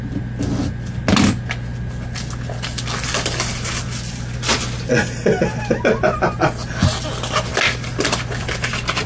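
Cardboard and plastic wrapping of a small sealed trading-card box being opened and handled: crinkling and short clicks, a sharp snap about a second in, a quick run of crackles in the middle, and the loudest snap near the end.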